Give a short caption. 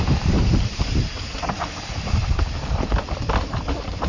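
Mountain bike running fast down a dirt and root forest trail, heard from the bike itself: a steady rumble of knobbly tyres over rough ground, with continual rattling and knocking from the frame, chain and suspension.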